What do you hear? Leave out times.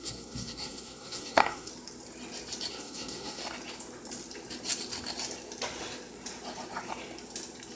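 Chef's knife slicing an orange into rounds: scattered light clicks and taps of the blade.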